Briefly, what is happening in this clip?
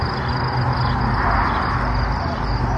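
Crickets chirping steadily in a high, evenly pulsing trill over a low steady hum.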